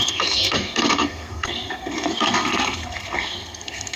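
Paneer cubes tipped off a steel plate into an iron kadhai of simmering gravy, giving a run of irregular clicks, knocks and light splashes in the first second or two. A steel ladle then stirs the gravy, with fewer, quieter knocks.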